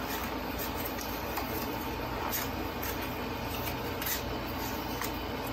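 Soft paper rustles and a few light clicks as a picture book's pages are handled and turned, over a steady low room hum.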